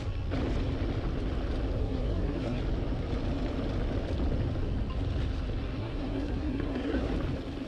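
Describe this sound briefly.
Wind rushing over a bike-mounted action camera's microphone, over the steady rumble of mountain bike tyres rolling on a dirt trail.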